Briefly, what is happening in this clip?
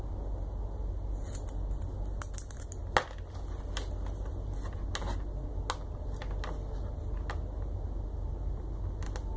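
Workbench handling sounds: scattered sharp clicks, taps and light rustling of small parts and packaging, over a steady low hum.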